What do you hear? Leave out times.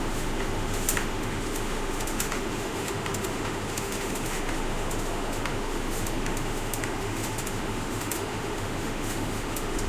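Small scattered clicks and light rattles of hands rummaging through a clear plastic box of reballing stencils, over a steady low electrical hum.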